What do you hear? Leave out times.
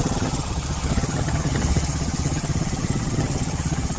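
Trials motorcycle engine running on a wooded trail, its note swelling and easing with the throttle.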